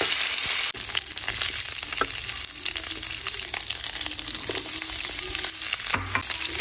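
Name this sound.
frying pork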